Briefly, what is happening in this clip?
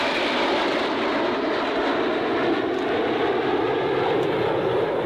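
Formation of Red Arrows BAE Hawk T1 jets flying past: a steady jet roar.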